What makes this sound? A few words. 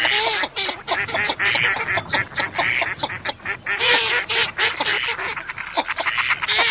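duck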